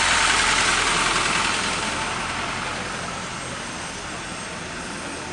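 Light police truck's engine running as it drives slowly past close by, loud at first and fading steadily as it pulls away.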